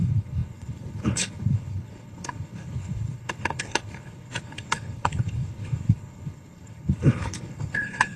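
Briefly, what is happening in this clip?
Scattered light clicks and taps of a Motoyama replacement cylinder being handled and seated by hand onto a Singso 6200 chainsaw's crankcase, with a soft low rumble of handling.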